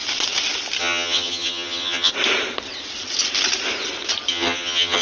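Leafy, thorny branches rustling as they are pulled and pushed aside by hand, with a string of sharp twig cracks and snaps; the loudest snap comes about half a second in.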